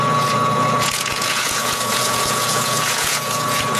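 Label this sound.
paper in gears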